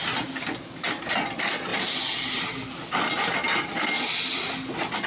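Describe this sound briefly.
Excavator bucket repeatedly chopping down into an oil palm trunk, cutting it into slices: a dense run of cracking and crunching wood over the excavator's running engine and hydraulics.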